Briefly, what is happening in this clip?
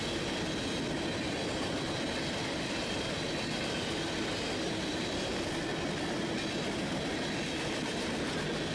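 Empty coal hopper cars of a CSX freight train rolling past steadily, with a steady high-pitched squeal from the wheels over the rolling noise.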